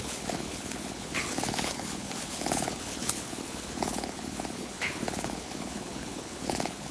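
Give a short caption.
Tabby kitten purring softly and steadily.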